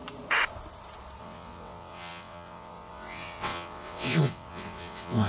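Crickets chirring steadily in a high, even band. A few brief sounds break through, the loudest about four seconds in.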